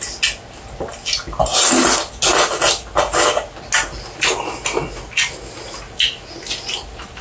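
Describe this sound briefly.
Mukbang eating sounds: a man slurping and chewing mouthfuls of seonji-guk (ox-blood soup) from a bowl, a run of short, irregular wet noises.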